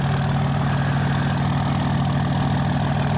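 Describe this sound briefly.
Deleted and tuned 6.7 Cummins turbo-diesel in a Ram pickup, running through a 5-inch straight pipe.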